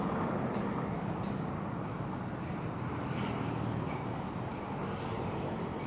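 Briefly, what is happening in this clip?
Steady city road traffic noise heard from a moving bicycle.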